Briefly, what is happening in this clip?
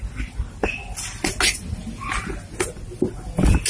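Two month-old kittens scuffling inside a bucket: scattered claw scratches and taps on the bucket's sides and floor.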